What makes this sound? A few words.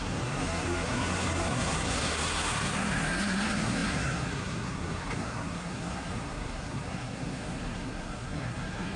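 traffic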